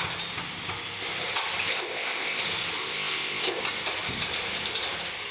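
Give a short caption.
Caterpillar 320B hydraulic excavator's diesel engine running steadily under load while its bucket tears at a building's roof. Scattered cracks, knocks and crashes of breaking concrete and twisted steel framing run throughout.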